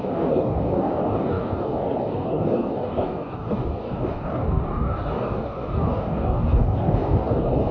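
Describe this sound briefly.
Rushing water and spray of a surfboard riding along a breaking wave, with wind buffeting the mouth-mounted camera's microphone in a steady low rumble.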